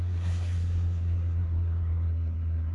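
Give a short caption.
Steady low drone of a car driving at road speed, heard from inside the cabin, with a few brief swells of noise as other vehicles pass.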